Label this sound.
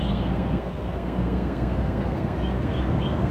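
animal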